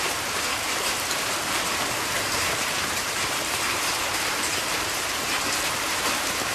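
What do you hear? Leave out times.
Steady hurricane rain falling on the trees and ground: an even hiss with a fine patter of drops.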